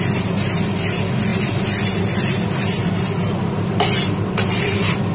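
Milk boiling in a steel pan while a spatula stirs it: a steady bubbling hiss with soft stirring, and a few louder scrapes of the spatula against the pan about four seconds in. The milk is being reduced down to khova over a high flame.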